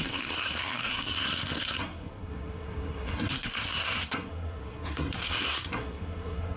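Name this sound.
welder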